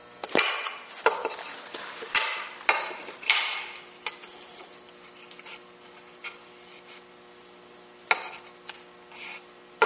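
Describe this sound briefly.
Wooden game pieces handled and set onto a wooden board's dowel pegs.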